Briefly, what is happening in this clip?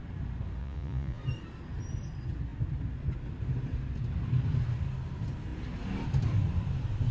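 Road traffic going by: a steady low rumble of passing vehicles.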